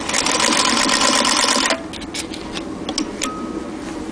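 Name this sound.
sewing machine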